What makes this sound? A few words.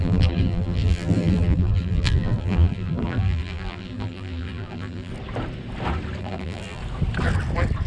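wind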